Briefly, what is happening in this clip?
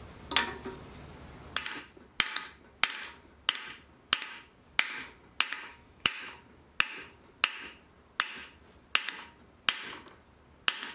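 Hammer tapping a seal driver to drive the inner axle seal into an AMC 20 axle tube. Two single taps come first.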